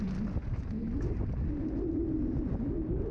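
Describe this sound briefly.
Wind rushing over an action camera's microphone and knobby mountain-bike tyres rolling fast over hard-packed dirt, with a wavering hum that rises and falls with speed.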